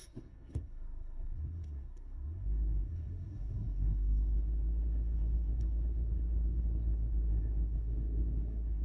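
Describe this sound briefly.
Car driving through city streets, heard from inside the cabin.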